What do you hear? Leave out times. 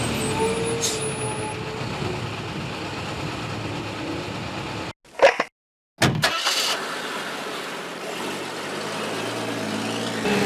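A motor vehicle engine running, starting abruptly.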